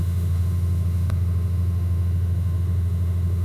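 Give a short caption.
Onions and ginger paste frying in oil in a pot, stirred with a wooden spatula: a light sizzle with occasional scrapes and knocks of the spatula against the pot.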